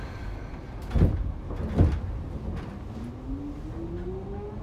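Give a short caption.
Seibu 2000 series train's doors closing: a rush of air as the door engines work.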